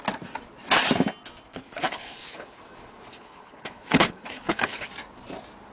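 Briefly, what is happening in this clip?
Wooden photographic plate holders (dark slides) of a vintage plate camera being handled: irregular clacks and knocks of wood on wood, with short scraping rubs as they are picked up and shifted.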